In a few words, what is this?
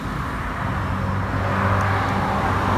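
road traffic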